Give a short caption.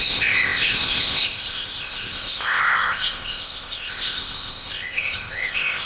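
Many songbirds singing at once, a dense chorus of overlapping chirps, trills and whistles.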